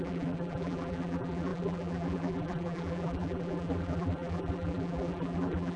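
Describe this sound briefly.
Creek water cascading over rock steps into a pool, a steady, unbroken rush of white water.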